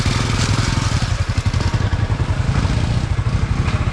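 A small engine running steadily, heard as a fast, even low pulsing.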